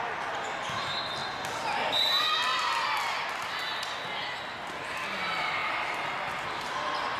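Busy volleyball hall: a continuous din of players' and spectators' voices from many courts, with scattered thumps of volleyballs being struck and bouncing on the hardwood. A burst of shouting comes a couple of seconds in, as a rally ends.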